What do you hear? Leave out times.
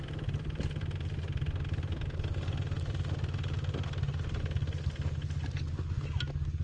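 Suzuki LT500R Quadzilla's 500 cc two-stroke single-cylinder engine running at low, steady throttle as the quad is ridden slowly.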